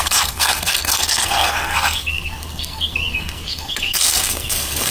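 Coarse chili paste being stirred and scraped around a stone mortar with a green plant stalk: a run of quick, wet scraping clicks. About two seconds in the stirring pauses and small birds chirp, then the scraping starts again near the end.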